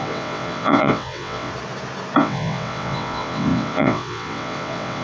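Computer mouse clicks: a quick double click about half a second in, then two single clicks about a second and a half apart, over faint room tone.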